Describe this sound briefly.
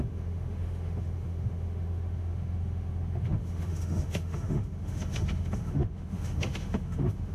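Steady low hum of a car engine idling, heard from inside the car.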